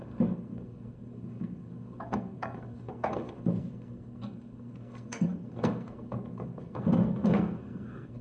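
Scattered clicks, taps and light knocks of plastic parts being handled and fitted while a microwave's control panel is reassembled, the loudest cluster near the end.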